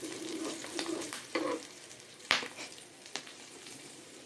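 Spiced egg poaches sizzling and spitting as they fry in oil in a non-stick pan. A few sharp clicks of a metal spatula against the pan break through the sizzle, the loudest about two and a half seconds in.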